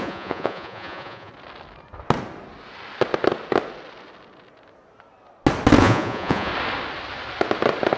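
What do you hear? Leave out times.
Aerial firework shells bursting in quick clusters of sharp bangs, with a fizzing hiss between them.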